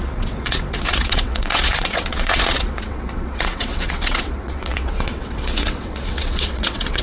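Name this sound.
plastic sachet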